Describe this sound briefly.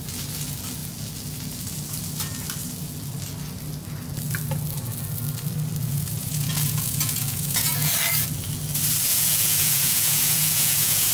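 Food sizzling and frying on a teppanyaki griddle, with metal spatulas scraping and now and then clicking against the iron plate, over a steady low hum.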